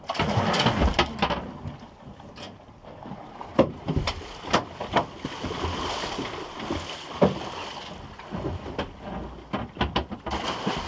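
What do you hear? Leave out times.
Water splashing and rushing beside a small fishing boat, broken by sharp knocks and clunks of gear against the hull, as a hooked halibut is brought alongside.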